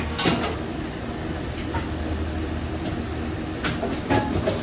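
Kitchen sounds: a steady low hum with a few short clinks and knocks of metal utensils, one about half a second in and two close together around four seconds in.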